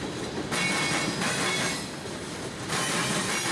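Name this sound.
train wheels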